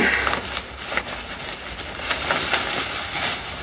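Thin plastic carrier bag rustling and crinkling as its knotted handles are pulled open and a hand rummages inside.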